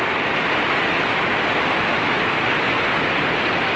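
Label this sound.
rain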